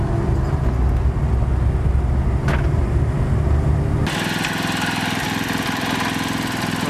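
Engine noise with a heavy low rumble that changes abruptly about four seconds in to a steady, buzzing small engine running, with fast even firing pulses.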